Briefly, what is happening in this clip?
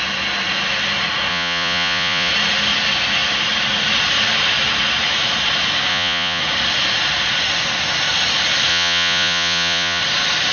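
Airbus H145 helicopter's turbine engines and rotor running up on the ground.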